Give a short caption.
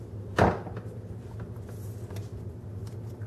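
Kitchen handling sounds while fortune cookies are made.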